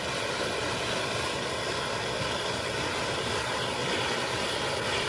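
A row of electric fuel injectors spraying petrol out of an intake manifold's four ports, the spray alight and burning with a steady, dense rushing noise.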